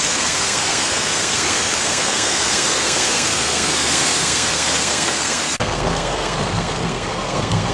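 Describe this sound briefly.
Heavy rain and rushing floodwater, a steady hiss that shifts abruptly in character a few times.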